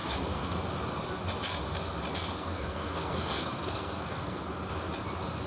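Two Boring Company Not-A-Flamethrower propane torches firing together, with a steady, unbroken rushing hiss of burning propane.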